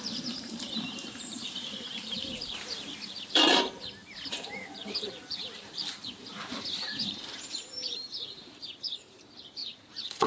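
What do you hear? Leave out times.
Chopping strokes against a wooden board, most likely a knife cutting through food onto the board.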